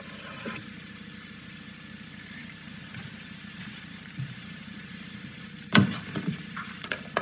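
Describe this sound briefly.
Steady low hum of the sanctuary sound system or air handling, with a few knocks and rustles as the pulpit microphone and lectern are handled.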